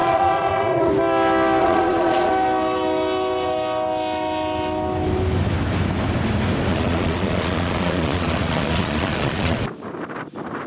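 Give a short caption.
BNSF GE C44-9W diesel locomotive's multi-chime air horn sounding the grade-crossing signal, long, long, short, long, the last blast held longest.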